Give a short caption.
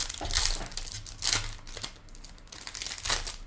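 Foil wrappers of Bowman University Chrome basketball card packs crinkling and tearing as the packs are handled and ripped open, in a handful of short rustles.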